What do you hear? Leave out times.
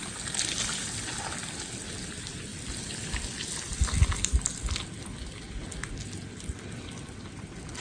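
Water poured into a paper cup of instant ramen, a faint hiss.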